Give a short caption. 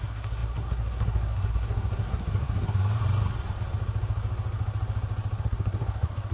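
Yamaha R15 V3's 155 cc single-cylinder engine idling on its stock exhaust after a cold start, a steady low pulsing.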